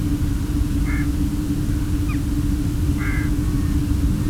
Luttons, UK - crows and rook soundscape ...
Crows and rooks soundscape ... flock flying over then spiralling away ... open lavalier mics on clothes pegs clipped to sandwich box parked on field boundary ... background noise ...